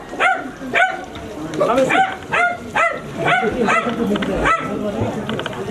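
A dog barking over and over at a steady pace, about two barks a second, stopping about five seconds in.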